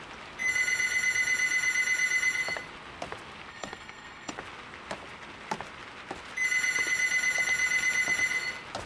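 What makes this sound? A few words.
telephone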